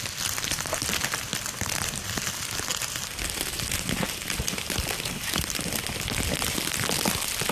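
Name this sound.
fire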